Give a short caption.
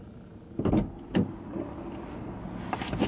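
Car door being unlatched and opened.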